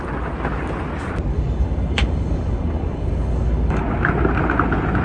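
Steady rain outdoors with a low rumble underneath, and a single sharp click about two seconds in.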